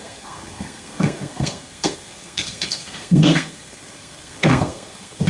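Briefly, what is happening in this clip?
Kitten's paws and claws knocking and scrabbling on an empty bathtub: a run of irregular thumps and scrapes.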